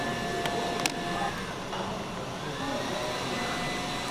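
Steady machine whir with a faint whine in it, and two light clicks about half a second in.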